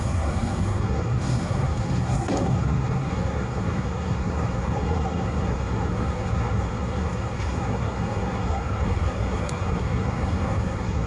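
A steady low background rumble, with one sharp click about two and a half seconds in and a fainter tick near the end.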